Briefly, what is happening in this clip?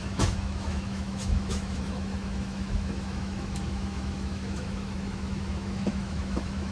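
Steady cabin hum of a Boeing 777-300ER with a constant low drone, with scattered light clicks and knocks as a leather seat's pillow, cushion and seat belt are handled.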